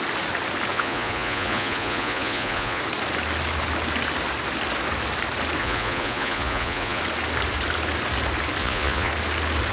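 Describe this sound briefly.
Fountain jets splashing steadily into their basin, a constant even rush of falling water.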